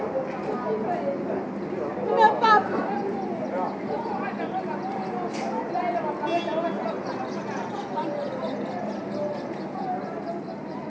Mai Mai traditional healing market, at the braai stalls
A Winter day soundscape at the braai (bbq) stalls, next to the market of traditional healers (witch doctors): cooking fires, discussions over lunch, etc
South Africa, 5 July 2011, ~13:00